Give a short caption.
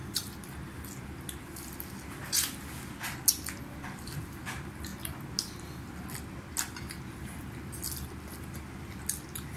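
People eating rice and curry by hand.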